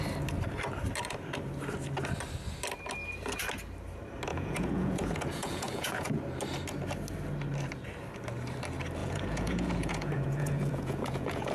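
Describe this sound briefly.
Metal clicks and clinks of a wrench loosening a car battery's negative terminal clamp, and the clamp being worked off the battery post. A low hum comes and goes underneath.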